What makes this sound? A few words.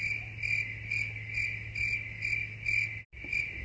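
cricket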